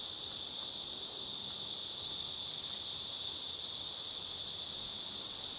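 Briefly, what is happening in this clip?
Cicadas calling in chorus: a loud, steady, high buzzing hiss.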